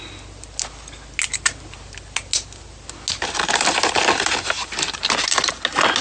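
Lipstick gift-set packaging being handled: scattered clicks, then denser crinkling and crackling from about halfway through.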